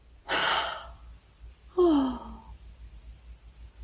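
A woman breathes in through her nose, smelling a Scentsy wax melt bar held under it, then lets out a short voiced sigh that falls in pitch.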